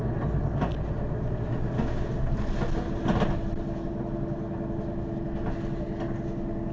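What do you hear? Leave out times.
Mercedes-Benz Citaro city bus's diesel engine idling steadily while the bus stands still.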